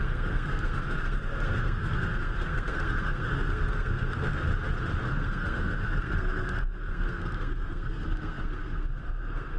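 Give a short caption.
Yamaha Banshee's twin-cylinder two-stroke engine running as the quad rides along.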